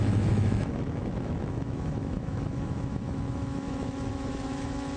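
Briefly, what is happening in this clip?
Steady droning of the spinning rotors of a rotor aircraft hovering overhead, a held hum with overtones.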